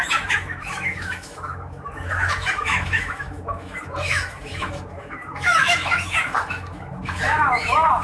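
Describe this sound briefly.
A crowd of crated white chickens calling in short squawks and cheeps throughout, with some wing flapping.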